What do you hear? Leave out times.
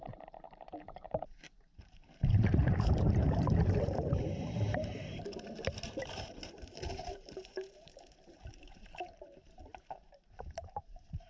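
Scuba regulator breathing heard underwater.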